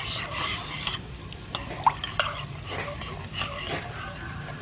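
Metal spoon stirring a watery tamarind sauce in a black ceramic pot: swishing liquid with scattered clicks and scrapes of the spoon against the pot, and one sharper clink about two seconds in.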